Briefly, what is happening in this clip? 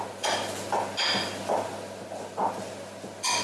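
A utensil clinking and knocking against a bowl while roughly mashing cooked butternut squash.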